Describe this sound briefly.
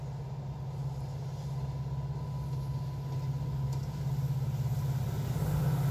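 WDP4B diesel locomotive with its EMD 16-cylinder two-stroke engine running past close by.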